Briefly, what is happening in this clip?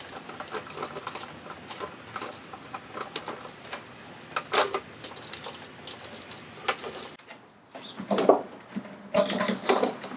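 Scattered sharp clicks and knocks of plastic engine-bay parts handled by hand as electrical connectors and vacuum hoses are unclipped around the diverter valves of a BMW N54 engine.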